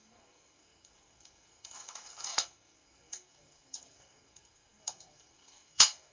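Plastic LEGO pieces of a toy gun clicking and rattling as it is handled: a short rattling clatter about two seconds in, scattered single clicks, and one sharp loud snap about six seconds in.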